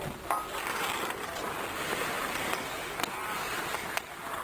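Ice hockey skate blades scraping and carving across rink ice, with a few sharp clacks of hockey sticks striking the puck or each other.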